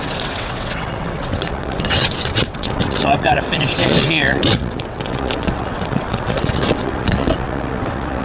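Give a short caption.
Scraping and clinking of a metal tool worked under asphalt roof shingles, with sharp knocks as nails and a shingle tab are pried loose.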